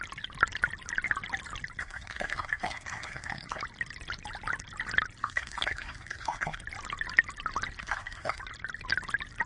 Indian Camp Creek, Foristell, Missouri, USA - Indian Camp Creek Hydrophone
A northern water snake curiously watched me make this hydrophone recording in Indian Camp Creek.